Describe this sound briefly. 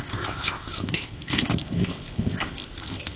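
Water sloshing and splashing in a metal basin as hands scrub a rack of raw pork ribs under the water.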